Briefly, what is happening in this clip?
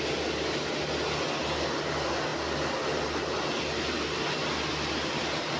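Nylon zipper coil sewing machines running steadily on a factory floor: a loud, unbroken machine din with a low hum, as the coil is sewn onto the zipper tape.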